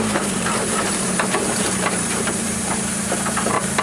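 The SR20DET turbocharged four-cylinder engine of a Toyota AE86 Trueno idling steadily, heard from inside the cabin. The revs rise and fall slightly at the start, and scattered light clicks and rattles sit over a steady hiss.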